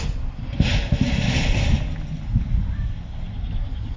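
Short hisses of solvent cleaner sprayed from a hand pump sprayer and a cloth wiping across a perforated metal security door. A low rumble of wind on the microphone runs underneath.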